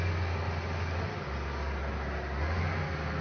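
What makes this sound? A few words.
motor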